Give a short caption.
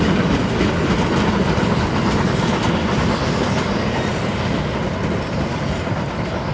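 Narrow-gauge steam locomotive working as the mid-train helper on a 4 percent grade.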